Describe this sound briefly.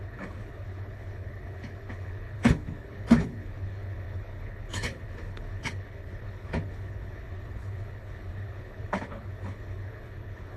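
Scattered knocks and clatters of dishes and kitchen utensils being handled and set down.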